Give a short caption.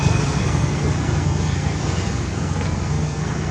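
Steady outdoor background noise.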